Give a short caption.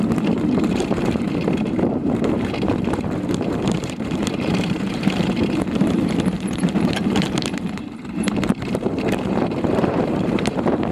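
Mountain bike descending a loose gravel trail, heard from a camera mounted on the bike: knobby tyres rolling over stones with a constant rattle of clicks and knocks from the bike, and wind on the microphone.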